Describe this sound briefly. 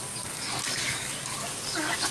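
Chickens clucking faintly.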